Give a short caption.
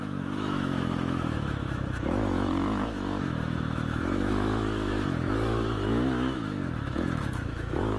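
Dirt bike engine being ridden hard on a trail.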